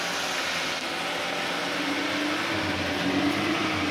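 Lada Niva being winched out of deep mud by its own front-bumper electric winch, the winch motor and engine running under load as one steady drone that wavers slightly in pitch and grows heavier about three seconds in.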